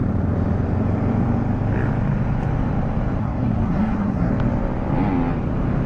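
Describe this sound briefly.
Honda CBR500R's parallel-twin engine running steadily under way, with a dense low rush of noise.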